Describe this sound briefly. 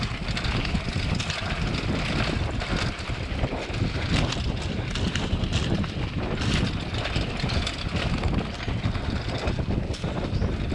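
Wind buffeting the microphone of a camera on a moving mountain bike, with a steady low rumble and frequent small knocks and rattles as the bike rolls over a rough dirt track.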